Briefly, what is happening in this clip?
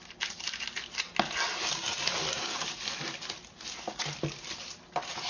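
Packing tape and the cardboard tear strip being ripped off a cardboard vinyl record mailer.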